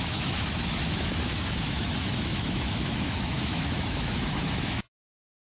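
Wind rumbling on the microphone over breaking surf: a steady rushing noise, heaviest in the lows, that cuts off abruptly about five seconds in.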